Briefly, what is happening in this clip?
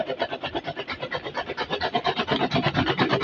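Chaff cutter chopping green maize stalks into silage.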